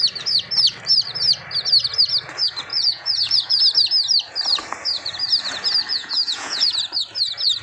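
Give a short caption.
Newborn chicks peeping without a break.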